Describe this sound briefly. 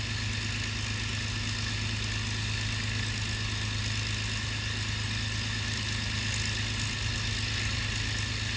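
Avro Lancaster's Merlin V12 piston engines running at idle, a steady low drone that slowly grows louder.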